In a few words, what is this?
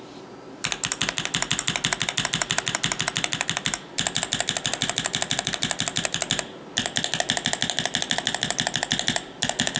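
keyboard switch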